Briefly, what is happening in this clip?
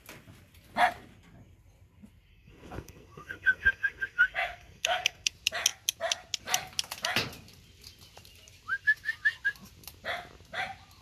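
Young puppies yelping and whining over and over.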